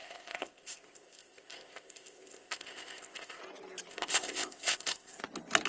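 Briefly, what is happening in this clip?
Alloy wheel going back onto the hub and wheel bolts being fitted by hand: scattered metallic clicks, taps and scrapes.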